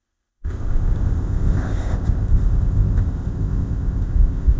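Dead silence, then about half a second in, the steady low rumble of a moving car starts abruptly: engine and road noise.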